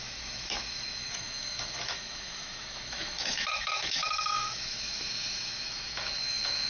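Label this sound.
hard drive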